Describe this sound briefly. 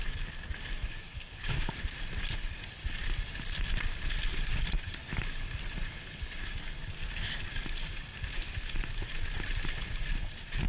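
Mountain bike descending a rough dirt singletrack at speed: a steady low rumble from the tyres and the ride, broken by frequent sharp knocks and rattles as the bike hits bumps.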